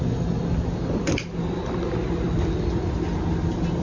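Steady machine hum, like a fan or air-conditioning unit running, with one sharp click about a second in.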